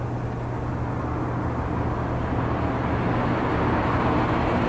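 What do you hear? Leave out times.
A steady low hum.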